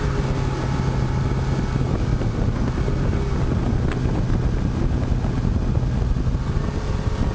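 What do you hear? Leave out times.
Motorboat engine running steadily at speed, with wind noise on the microphone; late on, the engine note rises and holds higher.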